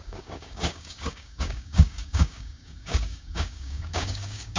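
Broom sweeping a bathroom floor into a corner: a run of short, irregular bristle strokes, with a heavier knock about two seconds in.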